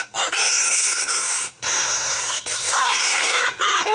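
Newborn baby crying: a run of high-pitched wails broken by short gasps for breath, one of them hoarse.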